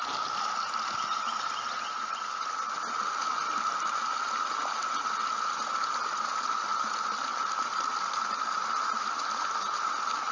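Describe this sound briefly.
Chorus of Brood X 17-year periodical cicadas, a steady unbroken drone at one pitch, over the rushing of a small waterfall pouring into a pool.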